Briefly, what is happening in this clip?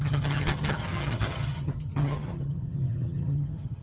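A 5th-gen Toyota 4Runner's engine revving up and down in short pulls as it crawls down a rock ledge, with scrapes and crunches of tyres on rock.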